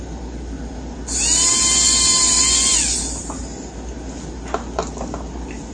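The tiny electric motor of a Hot Wheels Sizzlers car spinning up to a high-pitched whine for about two seconds, then winding down, working now that its brushes touch the commutator. A few light clicks follow.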